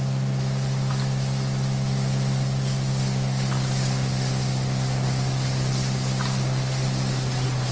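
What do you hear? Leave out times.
Small motorboat's outboard motor running steadily at cruising speed as the launch keeps pace alongside a rowing shell.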